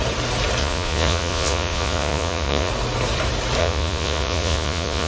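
Shrimp and garlic sizzling in butter in a skillet: a faint, steady crackling hiss with scattered small pops, over a low steady hum.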